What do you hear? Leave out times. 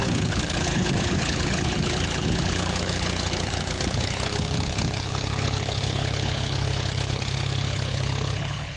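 Tractor engine running under load as it drives a rotavator through soil, with uneven knocking and rattling from the tilling.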